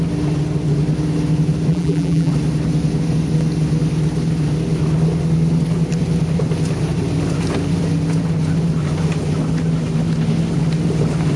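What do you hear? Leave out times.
Off-road vehicle's engine running in a steady low drone as it crawls along a rough dirt track, heard from inside the cab, with small rattles and clicks from the bumpy ground.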